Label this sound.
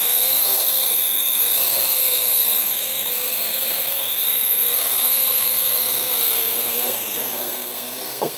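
drone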